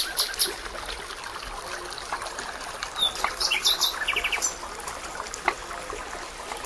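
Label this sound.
bird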